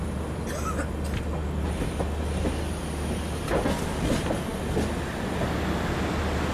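Indian Railways express passenger train rolling slowly out of a station: a steady low rumble from the coach, with a few sharp clacks from the wheels and coach fittings about three and a half to four and a half seconds in. A thin high whine joins about one and a half seconds in.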